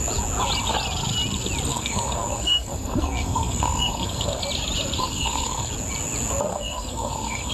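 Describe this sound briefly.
Bush ambience: a bird calling in short, repeated notes with higher chirps among them, over a steady high-pitched insect drone.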